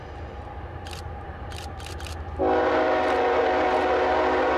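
Approaching diesel freight locomotive's air horn sounding one loud, steady blast of about two seconds that starts suddenly just past halfway and cuts off sharply, over the low rumble of the locomotive's engine.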